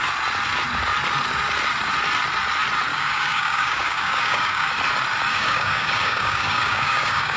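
Battery-operated shark-shaped toy car running on a tile floor, its small motor and plastic gears whirring and rattling steadily.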